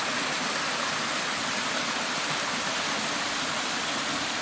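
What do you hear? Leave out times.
Small waterfall splashing down mossy rock into a shallow rocky stream.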